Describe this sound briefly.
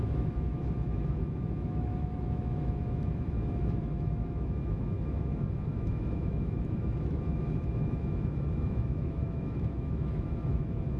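Airliner cabin noise on approach: the steady roar of the jet engines and rushing air heard from inside the cabin, with a faint whine that wavers slightly in pitch.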